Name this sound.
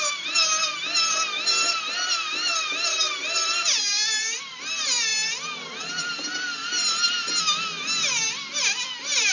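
hand planer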